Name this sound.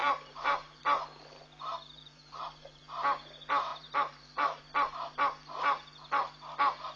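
animal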